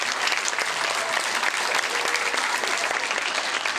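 Audience of schoolchildren and teachers applauding, a dense, steady clapping.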